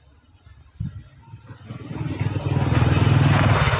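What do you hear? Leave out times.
A motor vehicle passing by.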